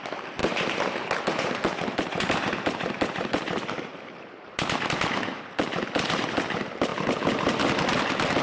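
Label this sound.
gunfire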